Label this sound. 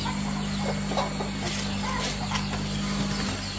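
rooster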